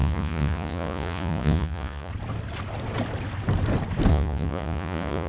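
Wind buffeting the microphone over moving water, a dense irregular low rumble, with scattered light knocks and taps.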